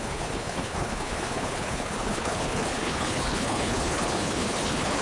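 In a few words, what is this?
waterfall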